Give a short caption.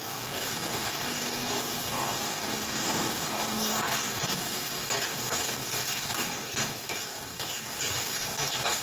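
Sliced onions sizzling in oil in a stainless steel frying pan, with a metal utensil scraping and clinking against the pan as they are stirred.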